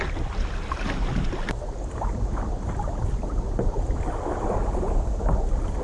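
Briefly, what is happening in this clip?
Wind buffeting an action camera's microphone on a sit-on-top fishing kayak at sea, a steady low rumble, with water lapping and slapping against the hull in many short sharp ticks.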